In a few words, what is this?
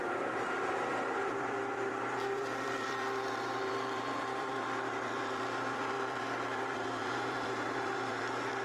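jointer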